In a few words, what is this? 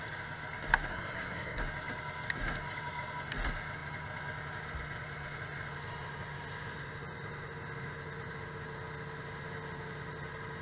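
snowmobile engine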